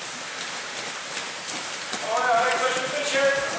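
Many bare feet running on a padded gym mat: a quick, uneven patter of footfalls from a group jogging a warm-up lap. A voice calls out over it from a little past halfway.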